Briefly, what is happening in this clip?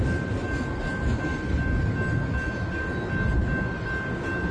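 Double-stack intermodal container train rolling past over a grade crossing: steady rumble and clatter of the loaded well cars on the rails, with a steady high tone running throughout.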